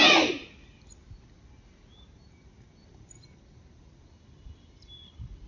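Several voices shouting loudly together, cut off within the first second. Then a quiet outdoor background with a few short, high bird chirps.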